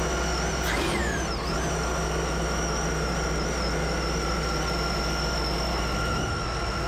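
Sea-Doo RXP-X's supercharged Rotax 1630 ACE three-cylinder engine running out of the water with a steady low drone and a steady high whine, with one quick rev up and back down about half a second in. It is running with the intercooler-to-throttle-body hose off, in a test that shows the intercooler is leaking water.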